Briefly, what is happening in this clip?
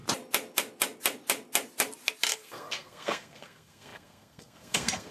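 Runs of rapid, regular metallic clicking, like a ratchet, with clanks and knocks of steel tools and parts as a crankshaft is set up in a hydraulic shop press.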